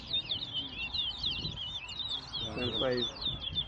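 Caged towa-towa (large-billed seed finch) singing without a break: a fast run of short, sweeping, high whistled notes. A man's voice is heard briefly in the middle.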